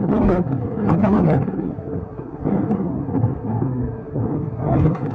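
Wind buffeting the microphone of a moving Superpedestrian e-scooter, swelling and dipping in loud gusts, with short clattering knocks as the scooter jolts over the boardwalk.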